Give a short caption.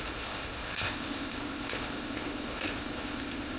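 Baseball trading cards being moved one at a time through a stack held in the hand, giving about seven faint, sharp clicks at uneven intervals over a low steady hum.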